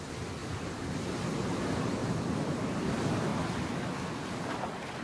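Surf and splashing water: a dense rushing hiss that swells through the middle and eases off near the end.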